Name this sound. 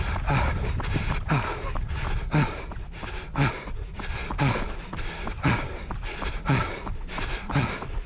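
runner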